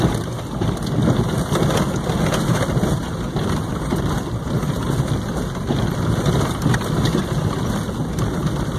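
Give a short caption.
A vehicle rolling slowly along a dirt and gravel track: steady crackling and crunching of the tyres over dirt and stones, with a low rumble underneath.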